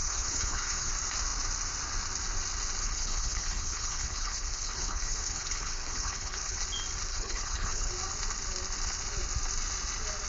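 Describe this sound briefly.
Crinkle-cut fries, oyster mushrooms and green peppers sizzling in hot oil in a frying pan.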